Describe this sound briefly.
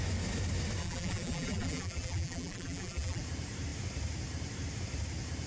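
Steam locomotive hissing steam, a steady rushing noise.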